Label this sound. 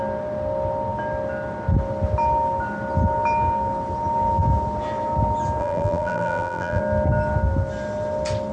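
wind chimes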